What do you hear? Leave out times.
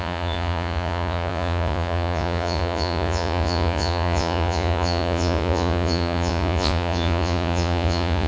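Diesel locomotive approaching, its engine a low rumble that slowly grows louder.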